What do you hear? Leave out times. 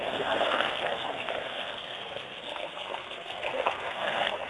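Wet mud and water sloshing and trickling as a baby elephant wallows in a mud hole, a constant fine crackle with a few louder swells, with birds calling.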